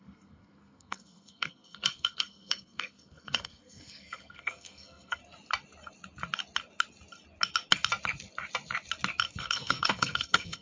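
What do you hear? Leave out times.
Steel spoon clinking and scraping against a glass bowl while stirring a thick paste.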